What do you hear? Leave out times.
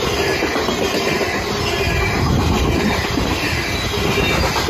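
Covered hopper cars of a long freight grain train rolling past at speed: steel wheels rumbling and clicking rhythmically over the rail, with a thin steady wheel squeal.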